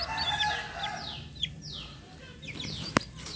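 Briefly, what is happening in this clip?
Aseel chicks peeping: many short, high chirps falling in pitch, in quick succession.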